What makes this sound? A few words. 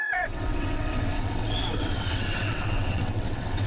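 rooster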